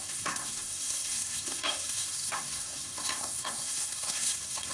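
Wooden spatula stirring and scraping diced vegetables and scrambled egg around a stainless steel frying pan, with repeated short scrapes about one or two a second over a steady sizzle of stir-frying in hot oil and butter.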